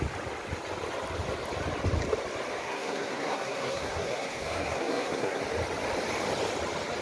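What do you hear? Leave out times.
Small waves washing up on a sandy shore, a steady rushing hiss, with wind rumbling on the microphone.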